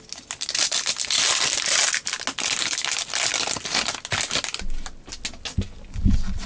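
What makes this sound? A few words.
card pack wrapper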